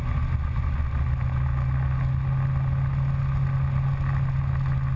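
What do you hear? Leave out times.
Polaris Ranger side-by-side UTV engine running steadily while driving along a dirt trail, a constant low drone whose pitch dips and rises slightly a few times.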